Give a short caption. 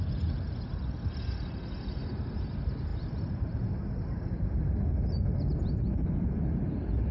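Jet airliner's engines heard from far off as it climbs away after takeoff.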